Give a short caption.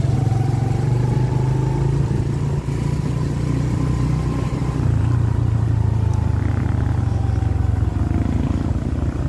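Motorcycle engine running steadily at cruising speed, heard from the rider's seat as a continuous low hum with road noise.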